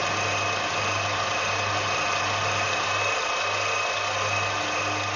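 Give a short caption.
7x14 mini lathe running while turning an aluminium bar with a carbide-insert tool: a steady motor whine over a low hum.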